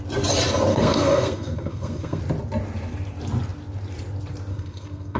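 Beef pieces sizzling in oil and spice masala in a pan as they are stirred. There is a loud burst of sizzle with a sharp knock of the spoon against the pan about half a second in, then softer sizzling and light scraping clicks.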